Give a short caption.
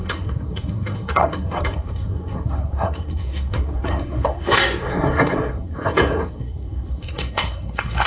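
Metal transmission parts clinking and clanking as planetary gear pieces and thrust washers are handled and pulled out of the aluminium case of a Chrysler A-904 automatic transmission. Scattered light knocks.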